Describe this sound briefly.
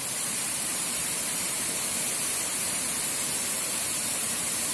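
Steady rushing of a waterfall, a dense, even hiss of falling water.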